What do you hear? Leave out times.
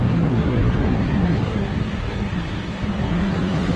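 Jet ski engine running at speed, a steady low hum under the rush of water against the hull and wind on the microphone.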